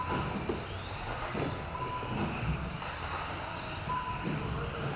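Radio-controlled 1/10-scale electric off-road buggies racing on an indoor track, their motors and tyres making a steady mechanical noise that rumbles around a large hall. Short steady beeps sound every second or two over it.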